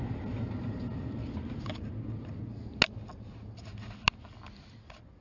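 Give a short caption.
Handling noise from a small action camera being picked up and moved.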